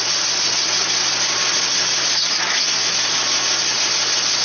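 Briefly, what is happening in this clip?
Metal lathe turning a steel shaft with a carbide insert on a heavy cut: the steady hum of the motor and gears under a loud, even, high hiss from the cut.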